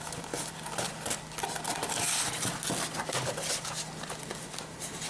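Paper and cardboard being handled: a scatter of light taps and clicks, with a longer rustle of paper about two seconds in.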